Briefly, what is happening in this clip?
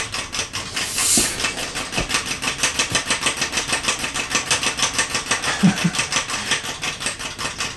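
3D-printed compressed-air engine running slowly.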